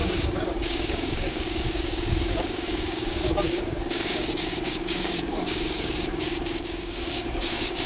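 Compressed-air spray gun hissing steadily as primer is sprayed onto steel truck body panels, the hiss dropping out briefly several times, over a steady low hum.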